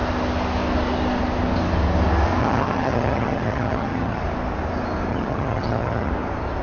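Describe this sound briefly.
Steady outdoor background noise: a low rumble with a faint hum, and a few faint, short, high ticks.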